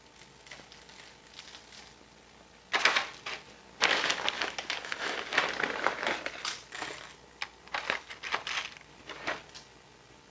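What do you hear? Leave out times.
Plastic bag of brown sugar crinkling and rustling as it is handled, in three bouts of crackly rustling with quieter gaps between.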